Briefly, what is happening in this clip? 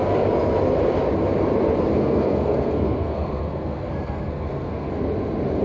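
Running noise inside a Bombardier SN 2001 low-floor tram.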